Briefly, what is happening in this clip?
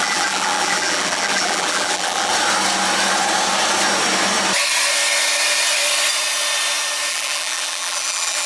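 CNC milling machine cutting a steel plate with a small end mill: a steady machining noise with a high spindle whine made of several steady tones.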